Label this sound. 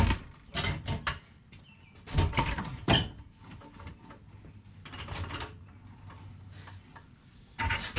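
car engine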